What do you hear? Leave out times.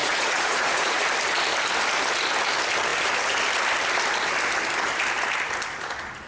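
Audience applauding.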